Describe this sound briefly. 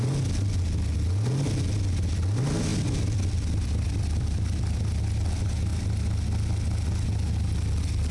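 Chevrolet 327 small-block V8 on an engine run stand, running loud and steady at idle.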